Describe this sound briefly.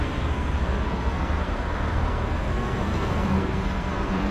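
City street traffic: road vehicles running past.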